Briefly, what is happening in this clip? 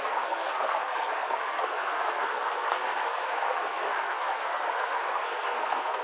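Shallow rocky stream flowing steadily over stones, an even rushing and burbling of water.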